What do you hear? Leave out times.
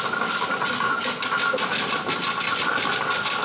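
Steam traction engine working along a road.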